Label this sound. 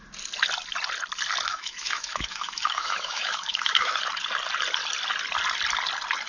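water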